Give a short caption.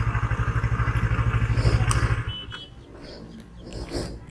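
KTM 250 Duke's single-cylinder engine running as the bike rolls to a stop.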